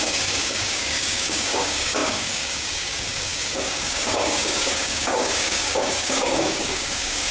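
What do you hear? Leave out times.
Chopped onion, garlic, chilli and mixed vegetables sizzling steadily in hot oil in a metal kadhai. A spatula scrapes and clinks against the pan at irregular intervals as they are stirred.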